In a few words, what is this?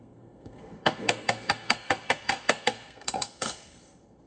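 metal tools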